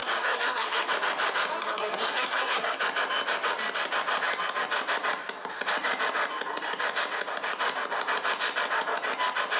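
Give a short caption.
Spirit box (S-Box) radio scanning through stations: loud, rapid, choppy static with clipped fragments of broadcast audio.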